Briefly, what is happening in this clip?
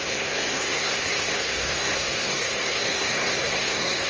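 Eureka Forbes 800-watt handheld vacuum cleaner running steadily as its brush nozzle sucks dust off a cylindrical air-purifier filter: an even rushing noise with a thin high whine.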